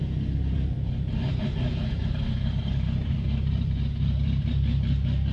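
Car engine idling steadily, heard from inside the cabin as a low, even hum.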